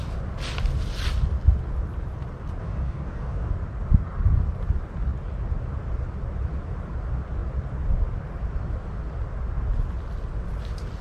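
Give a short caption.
Steady low wind rumble on the microphone.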